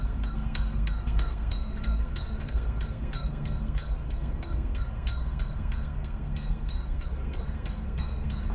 Riva, Pula, Chorwacja - flag poles
steel ropes drumming on flag poles in the wind (roland r-07)
Grad Pula, Istarska županija, Hrvatska, 19 September 2021, ~12:00